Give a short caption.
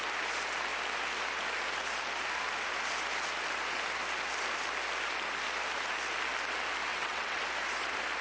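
A concert audience applauding, a long steady round of clapping with no break.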